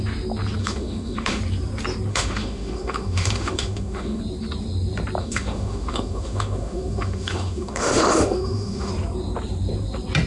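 Close-miked chewing and mouth sounds of a person eating, with scattered sharp clicks and smacks over a steady low hum. A louder noise lasting about half a second comes about eight seconds in.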